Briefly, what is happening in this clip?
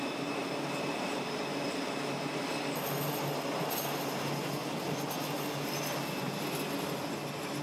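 F/A-18 jet engines running on a carrier flight deck: a steady, loud rush with a high whine layered over lower engine tones.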